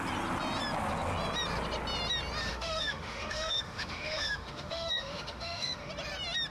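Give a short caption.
Many black-legged kittiwakes and common gulls calling over and over.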